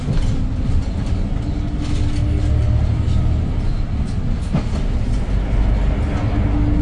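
Inside the cabin of a 2022 Hyundai New Super Aerocity city bus under way: the CNG engine drones low over road rumble and cabin rattle. There is a sharp click about four and a half seconds in, and the engine note rises near the end.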